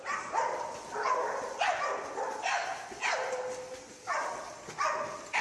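A dog barking over and over in quick succession, about nine barks roughly two-thirds of a second apart.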